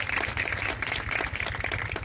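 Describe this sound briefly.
Audience in stadium bleachers applauding.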